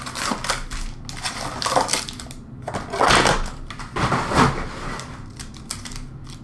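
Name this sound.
card pack wrapper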